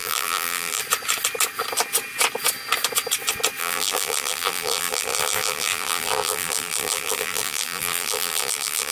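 Chef's knife chopping potatoes on a plastic cutting board: quick, unevenly spaced knocks of the blade striking the board, several a second.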